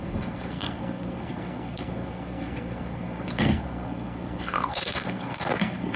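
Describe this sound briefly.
Crisp tortilla chips crunching as they are bitten and chewed, in scattered bursts.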